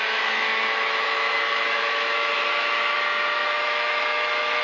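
Peugeot 208 T16 R5 rally car's turbocharged 1.6-litre four-cylinder at full throttle, its pitch climbing slowly as the car gathers speed, heard from inside the cabin.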